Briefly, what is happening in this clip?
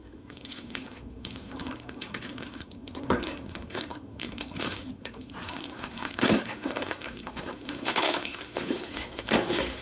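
Plastic or paper packaging being crinkled and pulled apart as a mailed plant parcel is unpacked by hand.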